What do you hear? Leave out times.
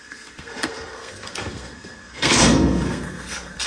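Hinged plastic top of a Fisher & Paykel top-load washer being lowered and shut.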